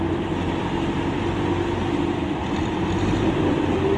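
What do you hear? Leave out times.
An old wheel loader's diesel engine running steadily as the loader works a sand pile, with a dense, continuous mechanical noise.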